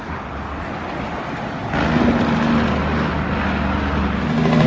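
Heavy truck's diesel engine running under way, heard from on board. It picks up about one and a half seconds in and gets louder near the end.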